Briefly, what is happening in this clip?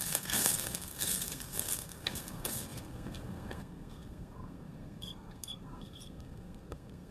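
Red sauce sizzling and crackling in a tiny hot metal pan as it is spooned in and stirred with the food.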